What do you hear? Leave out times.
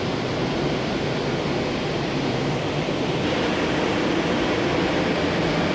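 Large vertical electric pump motors running in a pumping station, a loud, steady machine noise.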